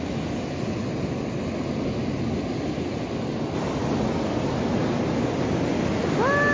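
Ocean surf breaking and washing up a sandy beach: a steady rushing noise. Near the end a single pitched call, about a second long, rises briefly and then holds steady.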